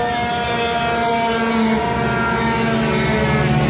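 Several racing motorcycle engines running at once, their overlapping buzzing tones slowly rising and falling in pitch as the bikes go round the track.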